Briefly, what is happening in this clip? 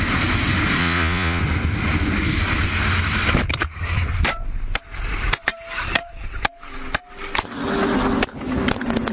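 A car driving, with steady engine and road rumble.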